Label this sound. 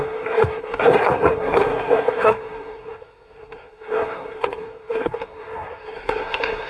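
handling noise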